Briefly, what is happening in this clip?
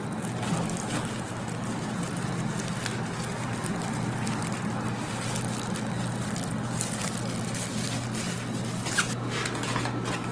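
Steady low hum of a street-food stall's surroundings.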